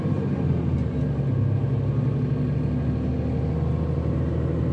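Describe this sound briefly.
A vehicle's engine running under way: a steady low rumble whose pitch rises and drops several times as it changes speed.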